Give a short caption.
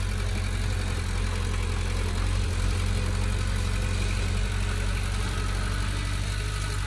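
Komatsu D20P bulldozer's diesel engine running steadily with a deep, even hum.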